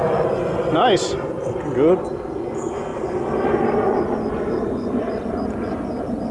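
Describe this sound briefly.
Twin electric motors and propellers of an E-flite EC-1500 radio-controlled cargo plane making a pass.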